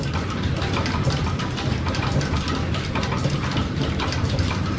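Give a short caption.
Overhead line shafting and flat belts of a steam-powered machine shop running: a steady low drone with a dense, fast ticking over it.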